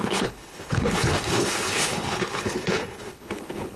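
Cardboard shipping box flaps being folded open by hand, with rustling and several sharp knocks of cardboard.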